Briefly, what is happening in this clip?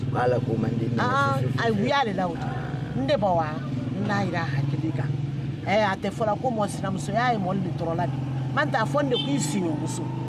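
Two women in conversation, speaking Malinké, over a steady low hum like a distant engine.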